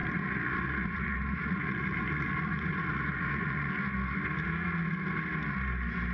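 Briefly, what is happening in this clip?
Snowmobile engine running hard while carving through deep powder.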